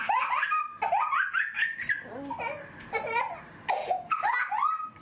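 Baby's high-pitched squealing laughter in repeated short bursts, with pitch sliding up into shrieks, as she reacts to the cold of an ice cream sandwich.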